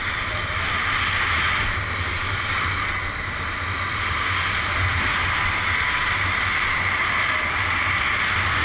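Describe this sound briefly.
Snowboard riding through deep powder snow: a steady hiss of the board over the snow, mixed with wind rushing over a helmet-mounted camera. It grows louder as the rider picks up speed, with a few brief surges.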